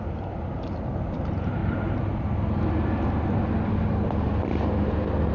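Steady low rumble of distant road traffic, with a sharp click a little over four seconds in.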